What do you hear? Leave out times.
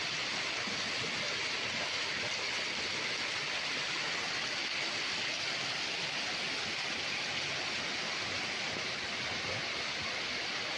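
Small waterfall cascading over rocks into a pond: a steady, unbroken rush of falling water, brightest in its upper hiss.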